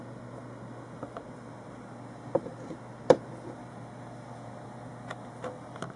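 Handling noise from a small 8 cm Aiwa speaker unit turned in the hand: scattered small clicks and knocks from its metal frame, the loudest a little over three seconds in, over a steady low hiss and hum.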